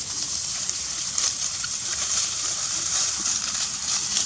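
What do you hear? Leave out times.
Dry leaf litter rustling and crackling as long-tailed macaques move over it, with a few faint short squeaks, over a steady high hiss.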